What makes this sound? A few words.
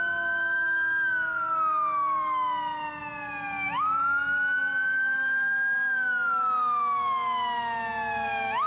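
fire engine siren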